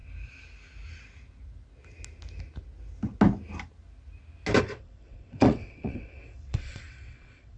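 A few sharp clicks and knocks over faint room hiss. Three loud ones come roughly a second apart in the middle, followed by a couple of softer ones.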